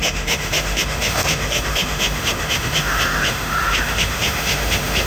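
Bee smoker's bellows being pumped fast, puffing smoke in short hissing bursts about four to five times a second, to smoke a clustered queenless colony off its stand.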